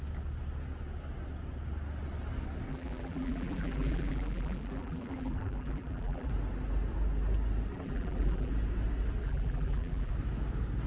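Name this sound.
street traffic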